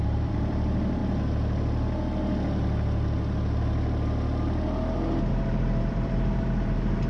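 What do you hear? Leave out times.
Kubota compact tractor's diesel engine running steadily, its note shifting abruptly a few times. A few sharp clicks or knocks in the latter part.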